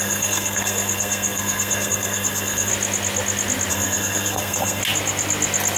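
Steady low electrical hum with a high, rapidly pulsing chirp running over it. One sharp click about five seconds in, as the laptop motherboard is handled.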